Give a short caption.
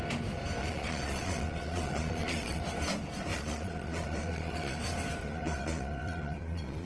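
Freight train's container wagons rolling past over a steel girder bridge, with clattering knocks from the wheels, the sound easing off as the last wagons move away.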